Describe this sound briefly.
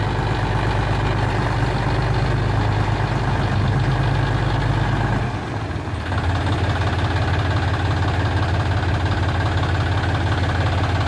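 John Deere 5045 D tractor's three-cylinder diesel engine running steadily at low speed as the tractor is driven slowly over gravel.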